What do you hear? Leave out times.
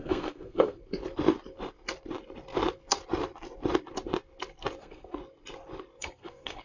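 Close-miked eating: a person bites into a large, crisp, flat sheet of food and chews it. Several loud crunching bites stand out, with many smaller crackling crunches of chewing between them.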